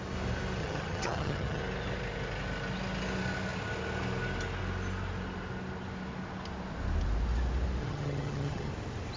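A Mercedes-Benz van's sliding door shuts with a sharp click about half a second in, then the van's engine runs steadily and grows louder about six and a half seconds in as the van pulls away, fading near the end.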